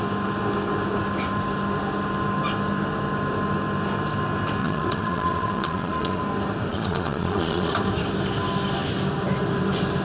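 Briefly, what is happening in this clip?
Class 399 tram-train running at speed, heard from inside the driver's cab: a steady hum from the traction equipment over the rumble of the wheels on the rails, with a few sharp clicks.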